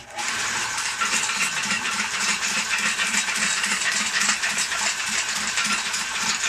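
Homemade broom-stitching machine running: its electric motor and chain drive work the needle head that stitches through the broom straw, giving a steady mechanical whir with a regular clatter about three to four times a second. It starts under half a second in.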